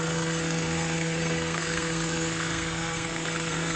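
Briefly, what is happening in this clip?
Small petrol engine of a handheld garden power tool running at steady high revs.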